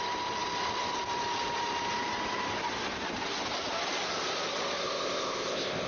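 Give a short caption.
Sodi rental kart engine running hard, heard on board.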